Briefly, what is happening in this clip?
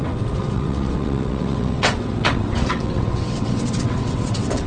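Scattered short clicks and scrapes of hand tools working the edge of a hardened plaster mould ring, over a steady background hum.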